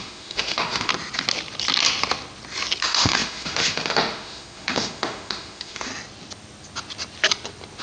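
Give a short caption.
Small plastic Littlest Pet Shop figurines being handled and moved across a hard tabletop and against a plastic toy house: scattered light taps, clicks and scrapes.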